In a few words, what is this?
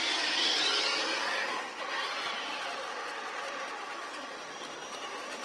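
RC truck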